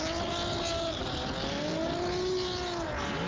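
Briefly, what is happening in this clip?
LS V8-swapped BMW 135i drift car running hard through a drift, heard from inside the car, its engine revs rising and falling over and over.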